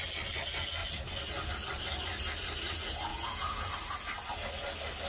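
Teeth being brushed with a toothbrush: a steady, scratchy scrubbing of bristles against teeth.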